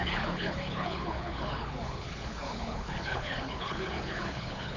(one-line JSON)
{"title": "Zhongshan Rd., Dalin Township - vendors peddling", "date": "2018-02-15 10:27:00", "description": "vendors peddling, Market selling sound, lunar New Year, traffic sound\nBinaural recordings, Sony PCM D100+ Soundman OKM II", "latitude": "23.60", "longitude": "120.46", "altitude": "37", "timezone": "Asia/Taipei"}